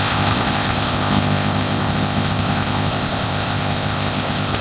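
Diesel engines of a Swaraj 855 FE and a Powertrac Euro 50 tractor running hard and steady, pulling against each other under load in a tug of war.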